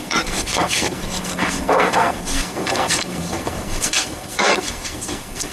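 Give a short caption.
Clinks and knocks of bottles, jars and plastic food containers being lifted out of a refrigerator and set down on a counter.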